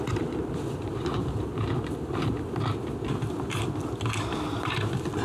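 Small metal clicks and taps as clutch springs and their cups are fitted onto a Triumph Tiger Cub clutch pressure plate and pressed down with a screwdriver. The sharpest click comes about four seconds in.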